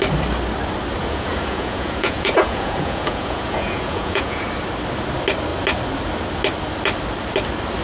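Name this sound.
push button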